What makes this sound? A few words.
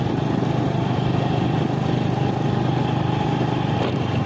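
motorcycle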